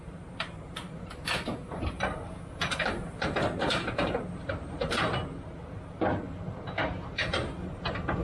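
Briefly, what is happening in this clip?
Irregular metallic clinks, clicks and knocks of hand tools and parts being worked against the underside of a vehicle at its fuel tank.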